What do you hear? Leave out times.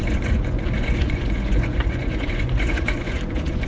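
A motor vehicle's engine passing.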